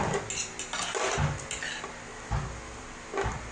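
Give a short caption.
Metal tongs clinking and scraping on an electric grill plate as pieces of grilled pork are turned: a handful of separate sharp clinks with a few duller knocks between them.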